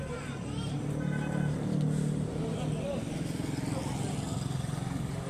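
A motor vehicle engine running with a steady low hum that grows louder about one to two seconds in, then eases off.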